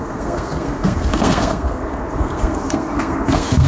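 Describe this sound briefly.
Used car tyres being dropped and stacked: dull rubber thumps.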